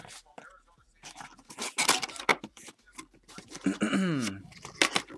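Cardboard trading-card hobby box being handled and its lid flipped open: a run of crackles and taps, with a brief falling tone about four seconds in.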